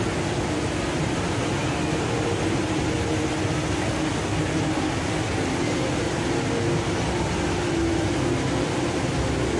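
Steady rushing roar of a large indoor waterfall, the Rain Vortex at Jewel Changi Airport, its water plunging down a central funnel into the basin below.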